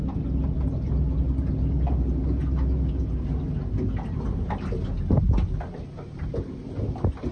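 Motorboat engine idling low, dying away about five and a half seconds in, followed by scattered knocks and clicks.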